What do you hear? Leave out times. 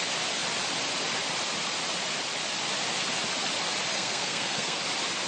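Ariake Falls, a waterfall, pouring: a steady, even rush of falling water that does not change.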